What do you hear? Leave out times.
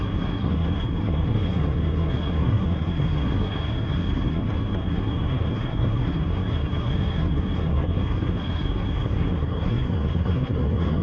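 Multirotor drone's brushless electric motors and propellers running steadily in flight, heard from a camera on the drone's own frame: a loud, steady rushing noise of prop wash over a high, steady motor whine.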